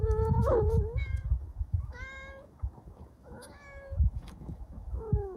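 Kittens mewing: a string of short calls, some high and squeaky, a few lower and drawn out, one falling in pitch near the end. A low rumble of movement runs under the first second, and a dull knock comes about four seconds in.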